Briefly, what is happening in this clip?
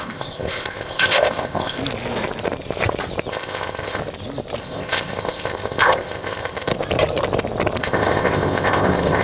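A metal ladle stirring a pot of broth and vegetables, knocking against the metal pot several times.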